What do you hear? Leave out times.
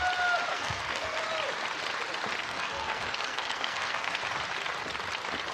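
Audience applauding steadily, with a few short held tones sounding over the clapping.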